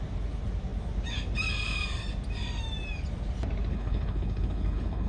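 A rooster crows once, starting about a second in: a long call that falls in pitch at the end. It sits over a steady low rumble.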